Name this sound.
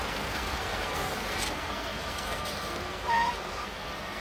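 truck engine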